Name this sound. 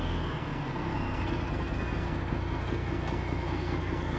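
truck engine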